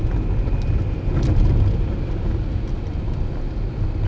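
Steady low rumble of a car driving in city traffic, heard from inside the cabin, with a couple of faint clicks.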